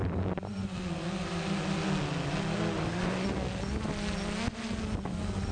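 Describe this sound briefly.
Small quadcopter drone's electric motors and propellers humming, heard from the drone itself, the pitch wavering up and down constantly as the motors change speed in gusty wind. Wind noise runs under it.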